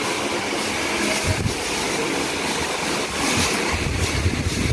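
Rushing wind-like noise on a phone's microphone, with low rumbling bumps as the handheld phone is moved about, about one and a half seconds in and again from about four seconds.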